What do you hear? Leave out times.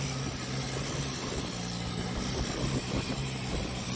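Longtail boat's engine running steadily under way, a constant low drone, with water rushing along the hull and wake.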